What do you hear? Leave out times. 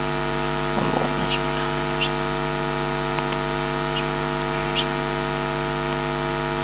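Steady electrical hum, a mains buzz with many overtones from the mosque's open microphone and loudspeaker system, with a few faint brief noises scattered through it.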